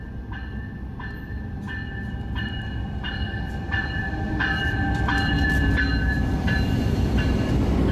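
VIA Rail Siemens Charger locomotive ringing its bell as it rolls into the station, about one and a half strikes a second, the strikes fading near the end. Under the bell, the rumble of the locomotive and its passenger coaches grows louder as the train passes close by.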